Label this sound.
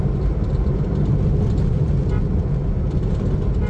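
car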